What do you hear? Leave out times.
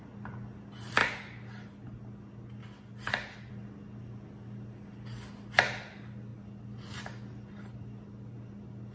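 Kitchen knife slicing a peeled white radish (labanos, a daikon) into rounds, each cut ending in a sharp tap on the cutting board.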